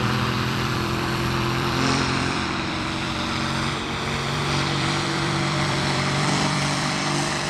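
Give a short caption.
Farm stock diesel pulling tractor under full throttle dragging the sled, its engine running loud and steady at a nearly constant pitch.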